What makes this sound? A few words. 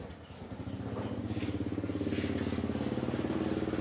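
motorcycle engine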